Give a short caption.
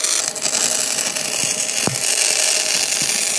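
Bandsaw cutting a curve through a thin wooden board, the blade hissing through the wood over the steady hum of the machine.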